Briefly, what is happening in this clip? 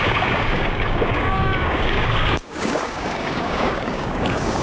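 Surf washing onto a beach, a steady rush of waves with wind buffeting the microphone.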